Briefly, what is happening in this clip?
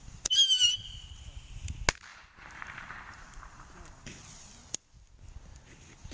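Consumer fireworks going off.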